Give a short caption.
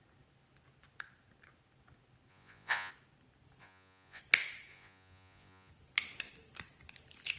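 Hands opening a plastic slime case and handling slime: scattered sharp clicks and taps of the plastic.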